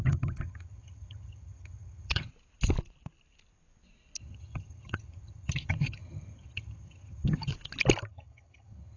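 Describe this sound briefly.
Underwater sound heard through a camera's waterproof housing while spearfishing: irregular sharp clicks and knocks with low thumps and watery sloshing from the swimmer handling the speargun.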